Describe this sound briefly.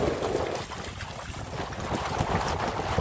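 Wind noise on the microphone over water sloshing and splashing as puppies wade through a shallow river.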